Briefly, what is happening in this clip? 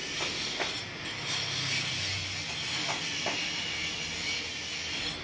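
Corded hand-held power tool grinding into a concrete floor.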